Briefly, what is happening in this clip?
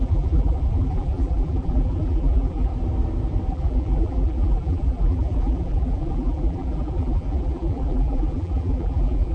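Steady low drone of a towboat's diesel engines heard from the pilothouse.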